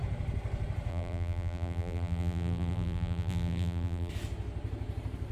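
Yamaha Mio i 125S scooter's single-cylinder 125 cc four-stroke engine idling with a steady, even beat. Two brief scuffing sounds come around the middle.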